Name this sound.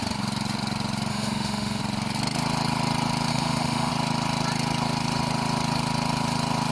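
water pump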